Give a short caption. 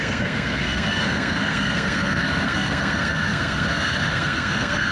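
Electric double-deck suburban trains running past at close range: wheel-on-rail rumble and clatter under a steady high whine.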